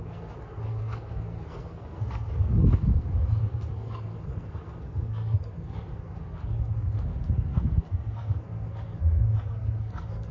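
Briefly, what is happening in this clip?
Horse working in a sand dressage arena: hoofbeats come through as soft, uneven low thuds.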